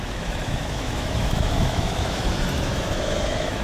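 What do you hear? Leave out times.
A motor vehicle running past along the street.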